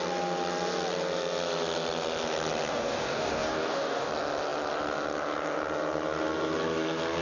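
Several speedway motorcycles' single-cylinder 500 cc methanol engines running hard as the riders race through a bend, the engine note rising and falling as they throttle on and off.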